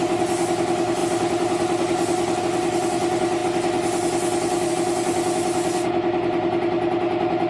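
Piston air compressor running with a steady pulsing hum, with the air hiss of a paint spray gun over it that cuts off about five and a half seconds in.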